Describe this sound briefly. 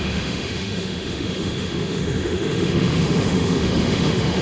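Freight train cars rolling past: a continuous rumble and clatter of steel wheels on the rails.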